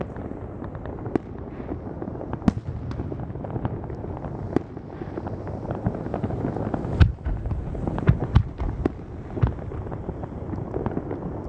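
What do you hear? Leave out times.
Aerial fireworks display: a continuous stream of shell bursts with many sharp bangs and dense crackling between them.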